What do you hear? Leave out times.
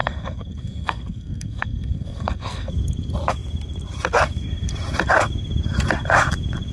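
Knife chopping food on a cutting board.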